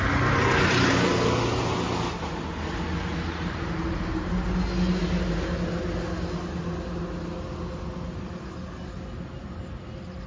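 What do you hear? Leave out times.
Road traffic going past close by.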